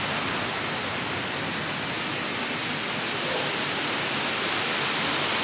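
Steady rush of water from a mountain stream running over boulders, cutting off suddenly near the end.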